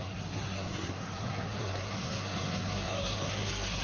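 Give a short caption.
Suzuki Xipo (Satria 120) two-stroke motorcycle engine accelerating away.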